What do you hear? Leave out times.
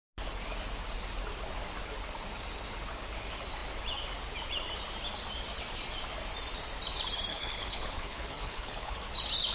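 Small birds chirping on and off over steady background noise.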